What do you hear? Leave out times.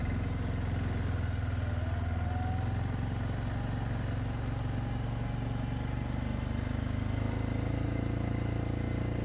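Four-wheeler (ATV) engine running while riding along a trail.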